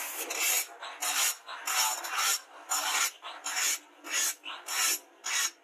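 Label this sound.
filing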